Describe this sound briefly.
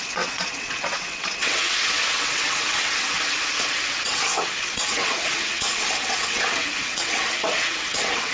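Potato sticks, onion and green chilli frying in hot oil in a metal wok, sizzling steadily while a metal spatula stirs and tosses them, with frequent short clinks and scrapes of the spatula on the pan.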